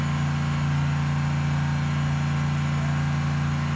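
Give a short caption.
Mercedes GTD race car's 6.2-litre V8 idling steadily while warming up, an even low engine note with no revving.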